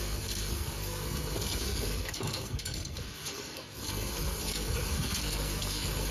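Automatic screw counting and bagging machine running, a steady mechanical hum with repeated clicks and clatters as it counts screws into plastic bags and heat-seals them. The hum drops away briefly in the middle.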